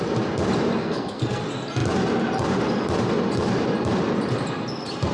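Basketball being dribbled on a gym floor during live play, a series of sharp bounces over the murmur of a crowd in a large hall.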